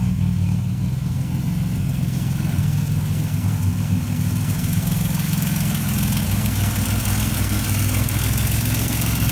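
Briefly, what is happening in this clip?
Turbocharged 4.1-litre (274 cubic inch) stroker Buick V6 idling steadily, its even note sitting low.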